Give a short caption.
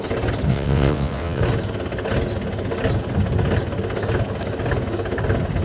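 Diesel tractor engine idling steadily.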